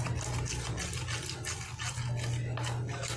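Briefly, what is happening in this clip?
Plastic spoon stirring and scraping sticky pink glue slime in a clear plastic tub, a quick run of small clicks and sticky smacks, as the slime is worked with laundry-detergent activator. A steady low hum runs underneath.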